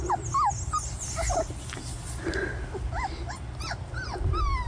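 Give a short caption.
Young Miniature American Shepherd puppies, about five weeks old, giving many short, high whines and yips in quick succession.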